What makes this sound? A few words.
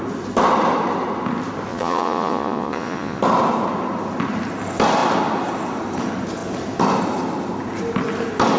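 tennis ball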